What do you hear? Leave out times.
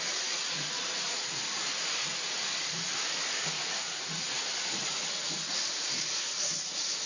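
C12 steam tank locomotive moving off slowly, steam hissing loudly from its open cylinder drain cocks, the usual venting of condensed water when a steam engine starts.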